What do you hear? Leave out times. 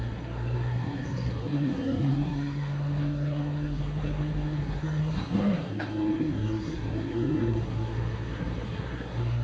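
Alexander Dennis Enviro200 single-deck bus heard from inside the saloon while driving. Its engine note climbs slowly and drops back at each automatic gear change.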